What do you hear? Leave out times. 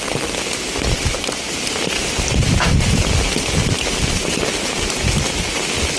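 Steady rain falling on a surface, with a constant hiss and many individual drops ticking.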